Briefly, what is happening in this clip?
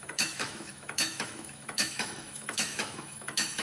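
Flat wooden spoon hot-pressing machine cycling.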